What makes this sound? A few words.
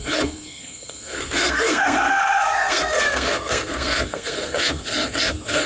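hand saw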